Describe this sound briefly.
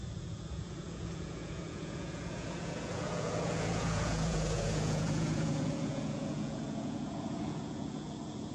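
A motor vehicle passing by.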